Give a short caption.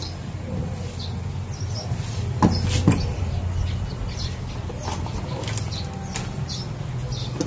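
Light knocks and clicks of an opened mixer's metal chassis being handled and set down on a table, a few scattered strikes over a low steady hum.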